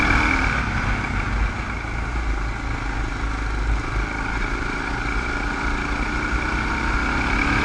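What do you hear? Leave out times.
Dual-sport motorcycle engine running under way, heard from a helmet-mounted camera.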